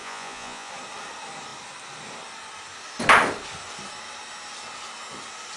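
Handheld heat gun blowing steadily. About halfway through comes a single loud, sharp knock, much louder than the gun.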